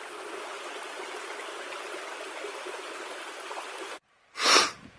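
A small rocky creek running in shallow riffles over stones, a steady rush of water. It cuts off abruptly a little after four seconds in, and a short loud burst of noise follows about half a second later.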